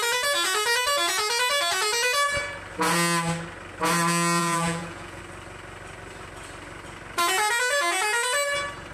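Custom-fitted multi-tone air horn on a decorated Tata 407 maxi cab. It plays quick rising sweeps, repeated about twice a second for three seconds, then two steady blasts, a short one and a longer one. The sweeps come back near the end, followed by another short blast, with a low steady hum underneath between the horn sounds.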